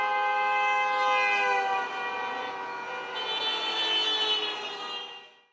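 Car horn held in one long honk, its pitch dropping slightly as the car passes; a second, higher horn tone joins about three seconds in, and the sound fades out just before the end. It is a driver honking in answer to a 'honk if you are against' roadside sign.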